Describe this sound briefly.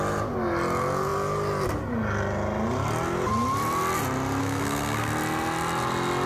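A series of muscle car burnouts. The engines rev hard, their pitch sweeping up and down again and again over the noise of spinning, smoking rear tyres, with abrupt jumps where one burnout gives way to the next.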